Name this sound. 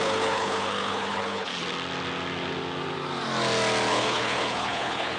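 race car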